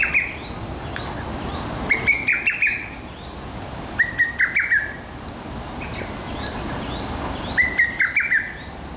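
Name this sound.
cuckoo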